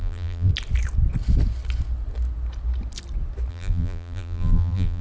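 Close-miked chewing of a mouthful of barbecued pork with the mouth closed: steady, rhythmic chewing with a few sharp mouth clicks, about a second in and again near three seconds.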